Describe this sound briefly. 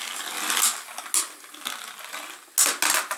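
Two Beyblade spinning tops (Victory Valtryek and Xeno Xcalius) whirring inside a plastic washbasin. They clack sharply against each other and the basin wall.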